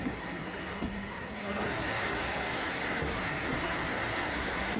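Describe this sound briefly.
Russell Hobbs electric stand mixer running, beating dry sugar and custard powder in its steel bowl.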